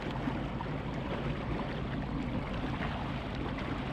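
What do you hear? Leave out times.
Jet ski engine running steadily at low throttle.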